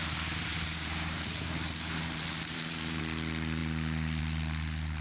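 Piper Super Cub's engine and propeller running with a loud, steady drone that holds an even pitch.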